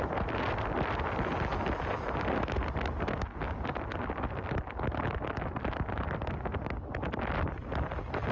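Strong wind buffeting the microphone in irregular gusts: a loud, uneven low rumble with frequent crackles.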